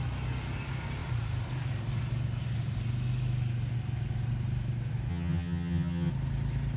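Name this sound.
tuk-tuk engine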